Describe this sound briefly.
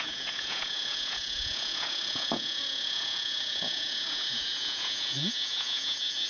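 Chorus of insects shrilling in the orchard trees.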